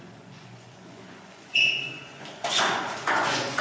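A short table tennis rally: a sharp, ringing ping of the ball about two seconds in, then three louder hits in quick succession near the end, each echoing in the hall.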